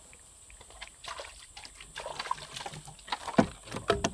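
Small water sloshes and irregular light knocks and scrapes as a plastic bottle and gear are handled over the side of a small fibreglass boat. The knocks start about a second in and come thicker over the last two seconds.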